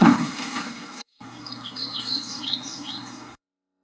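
A sharp thump as the tissue-wrapped packaging is handled, then small birds chirping faintly over a low steady hum: a quick series of short, high, falling chirps that stops abruptly.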